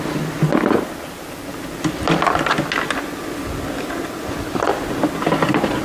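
Plastic clicks and knocks from a factory coolant overflow tank as it is pulled up and worked free of its mount. They come in a few short clusters over several seconds.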